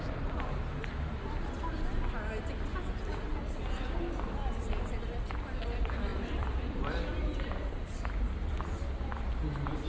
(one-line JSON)
{"title": "Place de l'Université, Aix-en-Provence - early evening ambience", "date": "2014-01-06 17:30:00", "description": "ambience at Place de l'Université on a Monday early evening\n(PCM D50, OKM2)", "latitude": "43.53", "longitude": "5.45", "altitude": "214", "timezone": "Europe/Paris"}